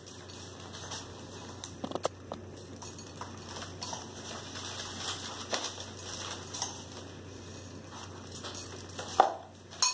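A spoon clinking and scraping in a bowl as someone eats, with scattered light clicks throughout. A newspaper rustles and flaps, loudest near the end.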